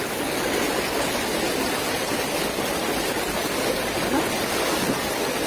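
Steady rush of shallow, fast-flowing river water swirling around a person's legs as he wades through it.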